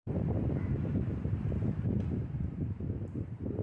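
Wind buffeting the microphone: a loud, low, gusting rumble that starts abruptly and eases slightly towards the end.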